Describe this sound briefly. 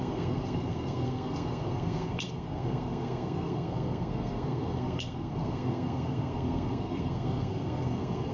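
Small magnet-drive pump running steadily, circulating water through silicone tubing into a glass beaker: a continuous motor hum under the rush of flowing water, with a few sharp clicks along the way.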